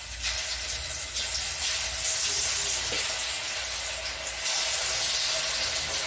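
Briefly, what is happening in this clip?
Batter-coated chicken pakoda pieces dropped into hot oil in a kadai, sizzling as they deep-fry.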